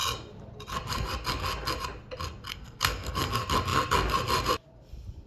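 A fine hand saw blade rasping back and forth through birch plywood in quick strokes, cutting out a star-shaped opening. About three seconds in, a file takes over, rasping louder in the cut, then stops abruptly near the end.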